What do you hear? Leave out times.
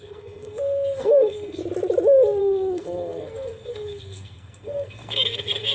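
Ringneck dove (burung puter) cooing in repeated rolling phrases.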